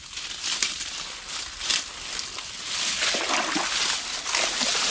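Splashing and sloshing in shallow ditch water with crackling noise, a dense run of short splashes that grows louder about three seconds in.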